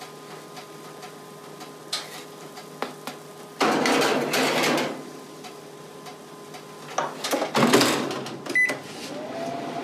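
Metal baking tray scraped along the racks of a Rinnai gas oven, then a clatter as the oven door is shut. A short beep follows, and a hum rises and settles into a steady tone near the end as the oven starts running again.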